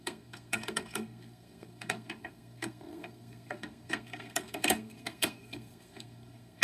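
Irregular light clicks and taps as fluorescent tubes are handled and seated into the fixture's plastic lampholders, with a few sharper clicks near the end.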